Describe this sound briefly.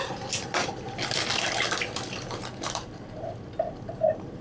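Beef broth pouring from a plastic measuring jug into an electric skillet of browned ground beef and mushrooms, faint splashing with scattered light crackles.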